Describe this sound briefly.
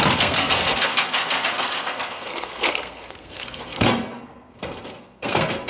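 Clothing and a bag being handled close to the microphone: rustling of a puffer jacket and fabric.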